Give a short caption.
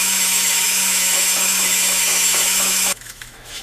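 Rotary tool with a brass wire wheel spinning against a die-cast zinc baseplate, a steady high-speed whine.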